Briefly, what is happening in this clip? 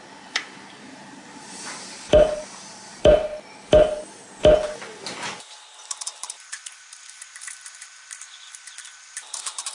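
Hand work with small metal parts and tools on a milling machine.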